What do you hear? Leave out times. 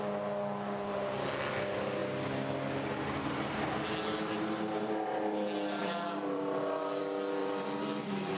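Several race cars going through a corner one after another, their engines overlapping and rising and falling in pitch as they slow for the turn and accelerate away.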